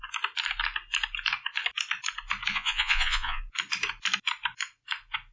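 Typing on a computer keyboard: a quick, dense run of keystrokes with a few short pauses, stopping shortly before the end.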